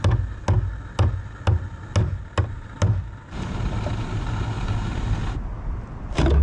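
Eight sharp metal-on-metal strikes, about two a second, from a hammer tapping a tool against the steel fuel tank of a 1988 Ford E250 van to free the fuel pump mount, followed near the end by a single louder, heavier clank.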